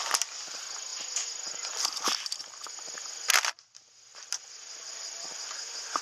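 Steady insect chorus in summer grass, with scattered light clicks and rustles. A single loud, sharp crack comes a little past the middle, followed by a brief dropout of all sound.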